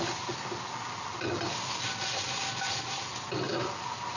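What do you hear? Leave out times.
Sliced peppers, sweet corn and mushrooms sizzling in a wok while a wooden spatula stirs them, with irregular knocks and scrapes of the spatula against the pan.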